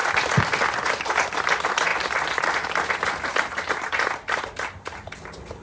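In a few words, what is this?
audience applause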